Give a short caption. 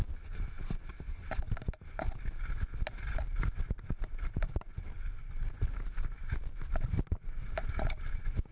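Canyon Torque FRX downhill mountain bike descending a rough dirt trail at speed: continuous rumble of tyres and wind on the microphone, broken by frequent sharp rattles and knocks as the bike hits rocks and bumps.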